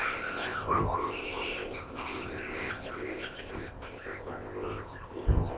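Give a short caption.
Chickens clucking, with many short chirping calls overlapping throughout.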